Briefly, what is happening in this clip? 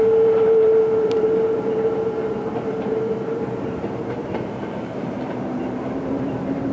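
Electric commuter trains running on the line: the rumble and clatter of a Toei 5300-series train fading as it pulls away.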